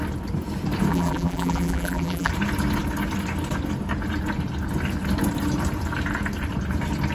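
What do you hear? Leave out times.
Transmission fluid pouring in a thin, steady stream from a loosened transmission pan into a plastic bucket.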